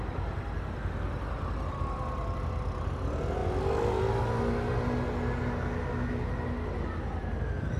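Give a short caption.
City street traffic noise.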